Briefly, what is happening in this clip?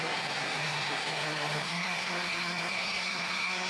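Electric random orbital sander running steadily on the table's epoxy river, wet-sanding the cured epoxy with fine-grit wet/dry paper. Its motor pitch shifts slightly now and then.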